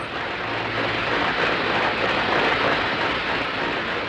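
Steady rushing, hissing noise from an old black-and-white film's laboratory scene. It swells toward the middle and eases off near the end, with a faint low hum underneath about a second in.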